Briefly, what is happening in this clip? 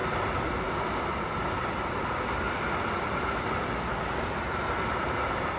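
Freight train of covered hopper wagons approaching and passing close by: a low drone as it nears.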